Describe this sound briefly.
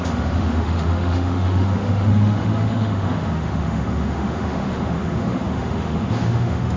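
Steady low outdoor background rumble.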